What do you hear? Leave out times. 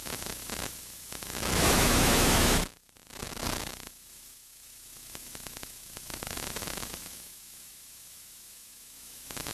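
Static hiss on the recording.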